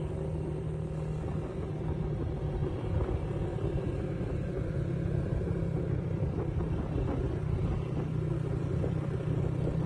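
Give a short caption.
Motorcycle engine running under way with wind rumble.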